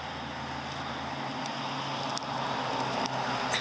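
Road traffic going by: a steady wash of car noise that slowly grows louder, as if a vehicle is approaching.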